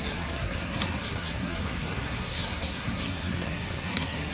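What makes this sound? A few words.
screwdriver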